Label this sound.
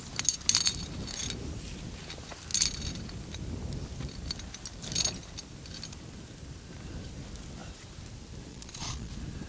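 carabiners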